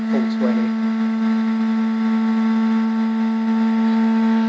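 Brushless DVD-writer spindle motor spinning a dual-layer DVD at about 15,000 RPM under a plastic cover: a steady hum with overtones, holding one pitch.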